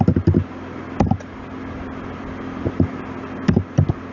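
Typing on a computer keyboard: a quick run of keystroke clicks at the start, then scattered single keystrokes with pauses between them, over a faint steady hum.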